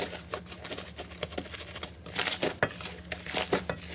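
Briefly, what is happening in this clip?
Hands squeezing and kneading slime: a dense run of small crackles and pops.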